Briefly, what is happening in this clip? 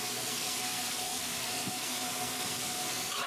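Steady hiss of a hot flat-top griddle with corn tortillas cooking on it, over a steady hum.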